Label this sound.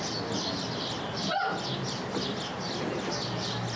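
bird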